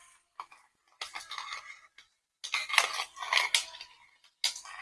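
Salt grinder crushing pink salt crystals in three short spells of gritty, crunching clicks.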